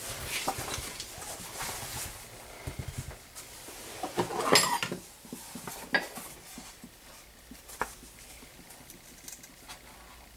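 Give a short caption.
Leatherworking bench handling sounds: pieces of vegetable-tanned leather, a round template and a clear plastic sheet slid, lifted and set down on the table, with scrapes, rustles and scattered clicks of tools.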